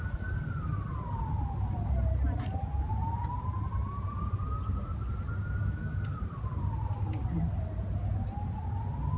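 A faint emergency-vehicle siren wailing: its pitch climbs slowly over about five seconds, drops quickly, then climbs again, repeating about twice, over a low rumble.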